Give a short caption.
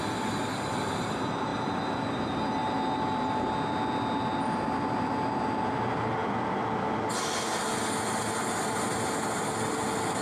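Electric multiple-unit trains at a station platform. A Northern Class 331 unit stands and pulls out.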